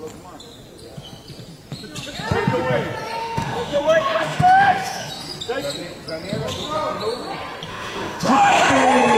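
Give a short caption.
Basketball dribbling on a hardwood court in an echoing hall, with players calling out.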